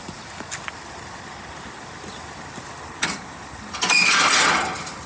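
Metal-framed wire-mesh level crossing gate being worked: a single click, then about a second later a loud clattering scrape with a brief squeal as the gate swings, dying away after about a second.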